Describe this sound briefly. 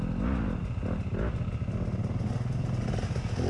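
Off-road motorcycle engine running at low speed on a trail, its pitch rising and falling several times as the throttle is worked.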